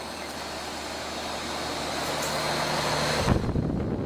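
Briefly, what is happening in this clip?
Carrier 38CKB 2-ton central air-conditioner condensing unit running: a steady whoosh of the condenser fan over a faint compressor hum, gradually louder.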